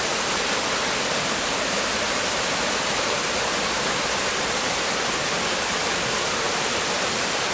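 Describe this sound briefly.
Water rushing down a rocky river cascade: a steady, even hiss.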